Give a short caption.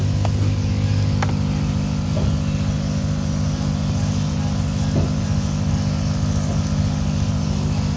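Small electric aquarium air pump humming steadily with a low, even hum, aerating a foamy bucket of fermenting duckweed fertilizer through air tubing, with a soft bubbling hiss from the foam.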